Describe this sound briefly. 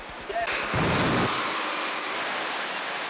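Busy city avenue street ambience.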